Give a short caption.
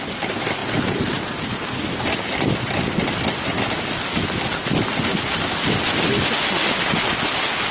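Steady rushing noise of a wheeled dog rig and a team of huskies running over a trail thick with dry fallen leaves, full of small irregular crackles, with wind on the microphone.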